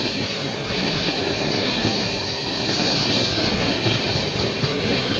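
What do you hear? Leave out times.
Passenger train coaches rolling past close by: steady wheel-on-rail rumble and track noise.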